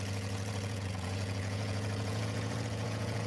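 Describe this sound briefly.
Porsche 804's air-cooled 1.5-litre flat-eight racing engine idling steadily as the throttle linkage on its carburettors is worked by hand.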